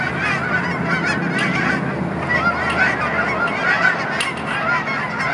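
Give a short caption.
A flock of geese honking in flight, many short calls overlapping without a break.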